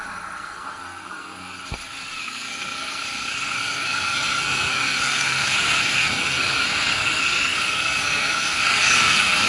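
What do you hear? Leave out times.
Motorcycle riding, heard from a camera mounted on the bike: engine and road noise build up steadily as it pulls away and gathers speed.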